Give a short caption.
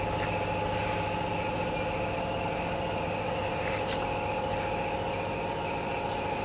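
Steady mechanical hum: a low drone with several held tones, with scattered faint clicks and taps.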